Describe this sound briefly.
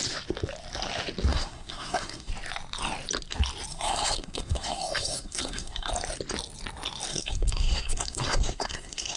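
Macarons bitten into close to the microphone.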